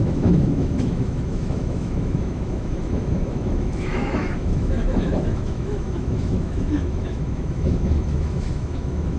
Kreuzberg, Berlin, Deutschland - tube
ride with Berlin tube, 2 stations, from "Kochstraße" southward. "h2 handyrecorder".
Berlin, Germany